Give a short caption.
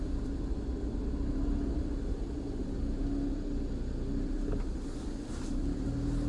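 Car engine and road noise heard from inside the cabin as the car drives.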